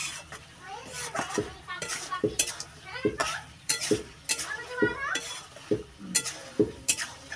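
A long metal ladle scraping and knocking against a metal karai as chicken curry is stirred, about twice a second.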